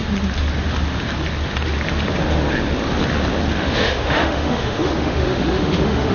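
Several cats chewing and smacking on raw fish, with many small wet clicks over a steady low rumble of wind on the microphone.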